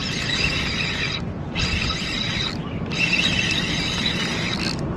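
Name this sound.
fishing reel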